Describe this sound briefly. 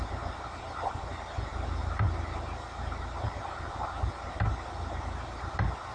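Computer mouse clicks and keystrokes.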